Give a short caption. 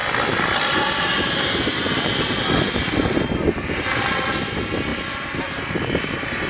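Electric Align T-Rex 700 Pro RC helicopter spooling up.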